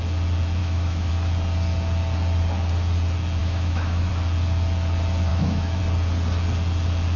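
Steady low electrical hum, with a few faint movement sounds from people shuffling beneath it.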